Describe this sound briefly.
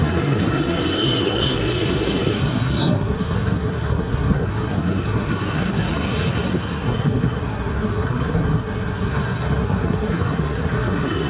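Car cabin noise while driving at high speed on a highway: steady engine, tyre and road noise.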